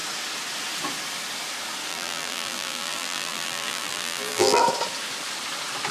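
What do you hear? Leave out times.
Hot oil sizzling steadily as cornstarch-coated shrimp deep-fry in a stainless-steel pot, with a few light clinks of a wire skimmer as the shrimp are lifted out into a metal bowl.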